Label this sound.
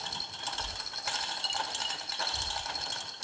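chain hoist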